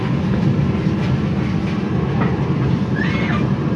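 A cast-iron rice-puffing cannon being turned over its gas burner: a steady rumbling with light rattles of the drum, while the rice is heated under pressure before the lid is released.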